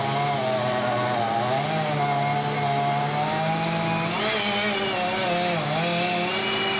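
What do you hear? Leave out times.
A steady engine hum.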